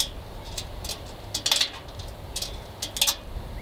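Wind rumbling on the microphone, with a string of sharp, irregular clicks and clinks, about eight in all.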